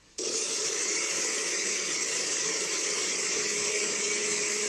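Countertop blender switching on about half a second in and running steadily at full speed, puréeing whole green tomatoes and chile into a green salsa.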